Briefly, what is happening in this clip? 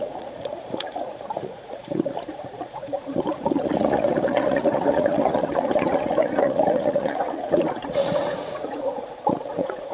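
Scuba diver breathing through a regulator underwater.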